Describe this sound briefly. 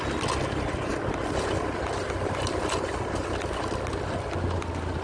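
A vehicle running along a bumpy dirt road: a steady engine hum and road rumble, with scattered short knocks and rattles as it goes over the rough surface.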